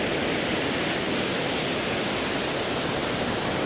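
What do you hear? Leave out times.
Ocean waves breaking and washing over a rocky, pebbly shore.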